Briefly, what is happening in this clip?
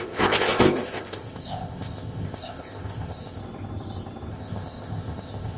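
Front-loading washing machine tumbling a load of rubber balloons.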